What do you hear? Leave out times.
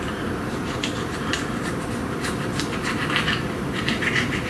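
Chili pepper pods being cut open by hand.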